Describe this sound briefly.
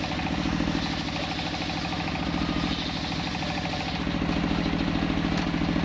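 A large circular sawmill blade driven by an engine running steadily throughout.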